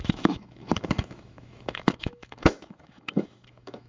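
Handling noise from art supplies and their plastic containers being moved about: irregular knocks and clicks, the loudest a little past halfway.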